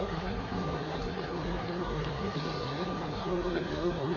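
Airbus A320 cabin noise while taxiing: the steady rush of the engines and airflow, with a steady low hum and a fainter higher tone running through it.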